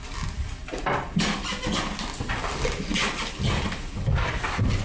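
Footsteps of two people walking away across a floor: a run of irregular soft thuds, the heaviest in the second half.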